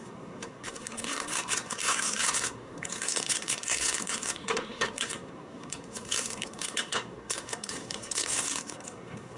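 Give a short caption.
Foil hockey-card pack wrappers crinkling and tearing open, with cards sliding against each other as they are handled, in several bursts of rustling with short pauses between.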